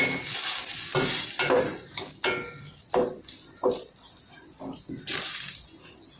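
Wooden spatula stirring sliced pork in a stainless steel pot, knocking and scraping against the metal about twice a second over a light sizzle. The strokes grow fainter toward the end, and there is one longer hiss about two-thirds of the way in.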